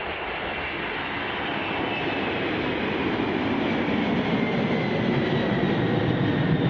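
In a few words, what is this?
jet airliner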